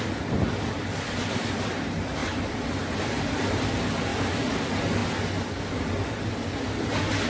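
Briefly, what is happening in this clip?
Storm-force wind and driving rain: a dense, steady rush that swells and eases with the gusts, with wind buffeting the microphone.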